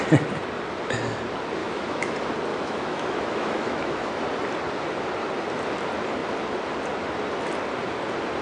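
Steady hiss of rain, with a few light clinks of forks and spoons on plates in the first couple of seconds.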